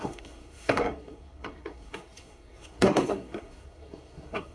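Hand screwdriver turning the mounting screws of a plastic hood deflector snug: scattered clicks and scrapes of the bit and the plastic, the loudest cluster about three seconds in.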